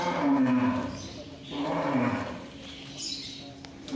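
Cattle mooing: two long, loud moos that each slide down in pitch, with a third beginning near the end.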